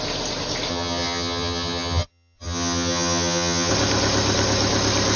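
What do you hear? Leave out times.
Honda Civic coupe's four-cylinder engine idling steadily.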